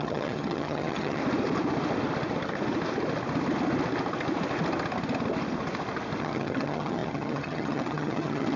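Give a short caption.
A boat's motor idling steadily, with a fast, even low pulse.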